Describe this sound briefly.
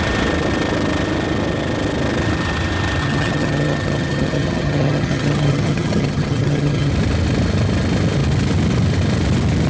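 Helicopter noise from the aircraft filming: a steady low engine and rotor rumble with a thin, steady high whine on top.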